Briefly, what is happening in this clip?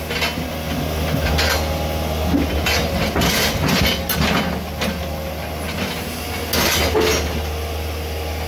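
Hydraulic excavator's diesel engine running steadily while the bucket digs and scrapes in rocky soil, with irregular clanks and knocks as the bucket strikes stone and earth.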